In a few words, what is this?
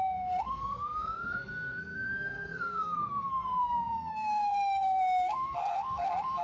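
siren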